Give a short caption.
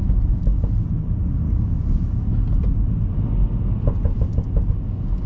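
BMW F30 with a VRSF downpipe and M Sport muffler driving, its engine and exhaust giving a steady low rumble.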